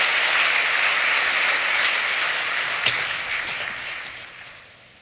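Large audience applauding in a big hall, a dense even clatter of clapping that dies away about four and a half seconds in.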